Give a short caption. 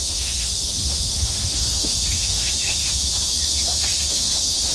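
Dense chorus of insects making a steady, high-pitched hiss, with a low rumble beneath it.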